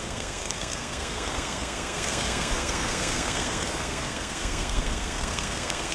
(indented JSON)
{
  "title": "Berlin, Tempelhofer Feld - wind in oak bush",
  "date": "2020-02-28 14:10:00",
  "description": "windy Winter day, wind in an small oak tree, dry leaves rattling in the wind\n(SD702, Audio Technica BP4025)",
  "latitude": "52.48",
  "longitude": "13.40",
  "altitude": "39",
  "timezone": "Europe/Berlin"
}